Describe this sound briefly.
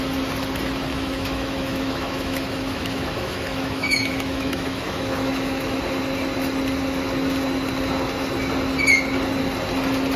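Pani puri pellet snack machine running: a steady mechanical hum with one low held tone.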